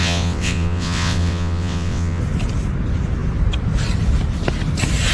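A small digging tool scraping and cutting into wet beach sand in short strokes, with a longer, louder scrape near the end; a low steady rumble runs underneath.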